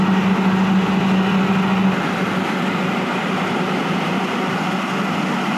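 Mini rice mill running: a loud, steady mechanical whir of the paddy husking and polishing machinery, with a low steady hum that drops out about one and a half seconds in.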